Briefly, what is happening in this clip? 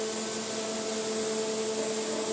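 Steady humming drone with a constant hiss from a tunnel boring machine's running machinery while its segment erector positions a concrete lining segment.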